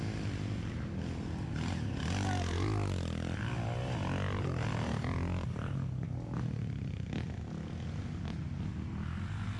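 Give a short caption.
Off-road dirt bike engines revving hard as the bikes ride past on a dirt trail, the pitch rising and falling with the throttle.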